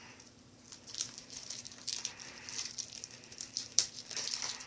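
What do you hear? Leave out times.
Plastic wrapping on a Blu-ray case being handled, crinkled and torn.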